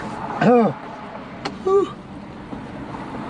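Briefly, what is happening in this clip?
A man coughing and clearing his throat in a few short, loud bouts, the reaction to the burn of a very hot, spicy chicken sandwich, over a steady low background hum.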